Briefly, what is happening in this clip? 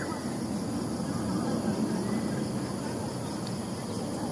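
Outdoor ambience: a steady low rumble under a constant high-pitched insect drone, with a couple of brief chirps from an animal or bird.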